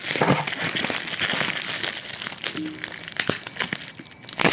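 Plastic bubble wrap crinkling and crackling as it is unwrapped by hand, with many small sharp crackles and one louder burst of crinkling near the end.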